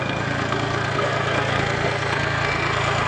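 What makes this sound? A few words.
tractor engine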